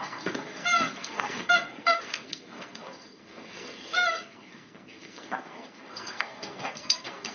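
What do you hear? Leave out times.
A squeaky plush dog toy squeaked in short, irregular squeaks, about six of them, as a young dog chews and shakes it, with scattered light knocks and scuffles in between.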